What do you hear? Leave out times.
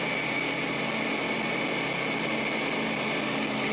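Steady mechanical drone with a constant high-pitched whine over it, unchanging throughout.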